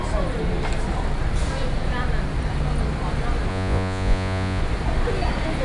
Yonghe District, New Taipei City - Father and child conversation
Father and child conversation, Sony PCM D50 + Soundman OKM II
台北市 (Taipei City), 中華民國, 29 September